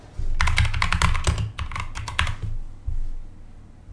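Typing on a computer keyboard: a quick run of keystrokes that starts about half a second in and lasts about two seconds, then one more keystroke a little after three seconds.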